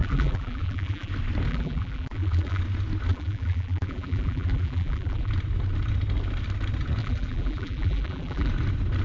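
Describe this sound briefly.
Wind buffeting the microphone of a mountain bike's helmet or handlebar camera during a fast descent, a heavy steady rumble, with the tyres crunching and rattling over loose gravel and scattered small clicks.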